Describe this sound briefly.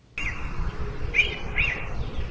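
Mutton masala sizzling and crackling steadily in a large aluminium pot, with birds chirping in short repeated calls in the background.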